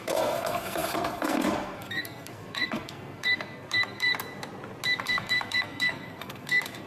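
Air fryer basket knocking and clattering as it is slid into the machine, then the air fryer's control panel beeping at each button press: a string of short high beeps, some in quick runs.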